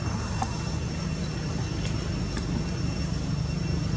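Steady outdoor background rumble with a faint, high, steady ringing tone above it, and a single sharp click a little over half a second in, followed by a couple of fainter ticks.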